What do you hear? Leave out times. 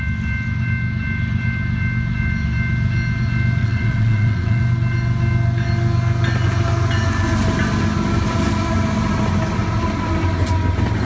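Railroad crossing bell ringing in a steady, even pulse while a freight train's diesel locomotives approach, their engine rumble growing louder.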